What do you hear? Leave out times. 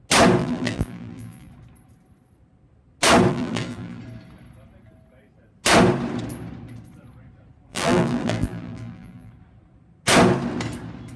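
Caracal CAR816 A2 gas-piston rifle firing .223 Remington rounds in slow, deliberate single shots.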